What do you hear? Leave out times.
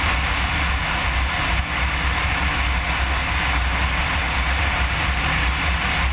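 Kawasaki KLR 650 dual-sport motorcycle running at a steady cruising speed, its single-cylinder engine under steady throttle, with wind and road noise rushing over the microphone.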